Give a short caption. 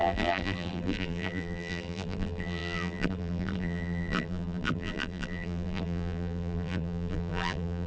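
A car engine starts and settles into a steady idle.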